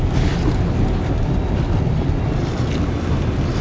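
Steady road and engine noise inside a moving car's cabin, a low, even rumble.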